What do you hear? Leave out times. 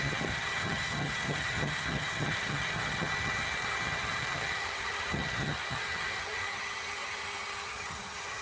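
Electric drill running with a wire brush, scouring rust off a cast iron wheel.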